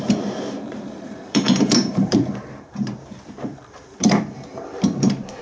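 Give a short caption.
Reverse jaws being fitted into a steel three-jaw lathe chuck and a steel blank seated in them.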